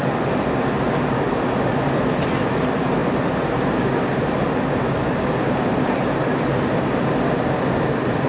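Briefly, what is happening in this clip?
Steady cabin roar of an Airbus A321-231 in flight, heard from a passenger seat: engine and airflow noise that holds even throughout, with a faint low hum under it.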